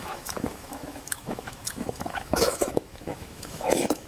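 Close-miked eating of milk-tea-soaked calcium milk biscuits: a plastic spoon scooping the soft mush from a glass bowl with small clicks, then wet mouth sounds as a spoonful is taken and chewed. A louder wet burst comes about two and a half seconds in.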